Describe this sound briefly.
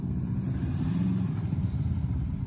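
Car engines revving again and again, rising and falling in pitch.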